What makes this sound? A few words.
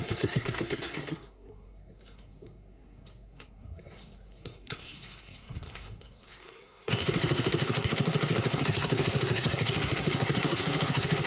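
sewing machine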